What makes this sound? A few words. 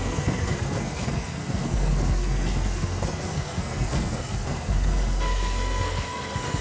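noise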